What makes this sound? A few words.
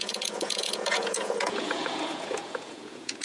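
socket wrench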